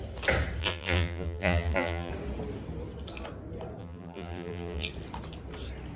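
Close-up eating sounds of people eating rice and chicken curry with their hands: wet chewing, lip smacks and squishing of soft food, with a cluster of sharp smacks in the first two seconds and fainter ones after.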